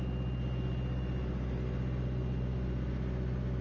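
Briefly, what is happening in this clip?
2007 Ingersoll Rand G25 21 kW diesel generator running steadily at constant speed, its engine note unchanging.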